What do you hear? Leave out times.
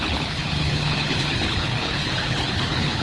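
Freight train cars rolling past: a steady rumble and rattle of steel wheels on rail, with a few faint clicks.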